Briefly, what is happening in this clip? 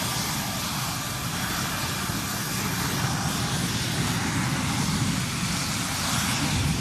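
F-16 fighter's jet engine running in a ground engine test with the aircraft anchored to a trim pad.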